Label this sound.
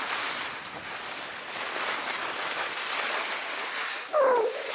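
skiing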